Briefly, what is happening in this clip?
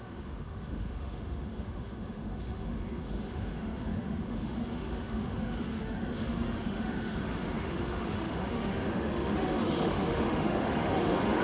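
New York City subway train running through an underground station.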